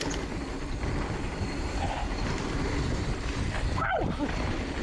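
Wind and trail rumble on a chest-mounted camera while riding an e-bike along a mountain-bike trail, with one short high sound sliding down in pitch about four seconds in.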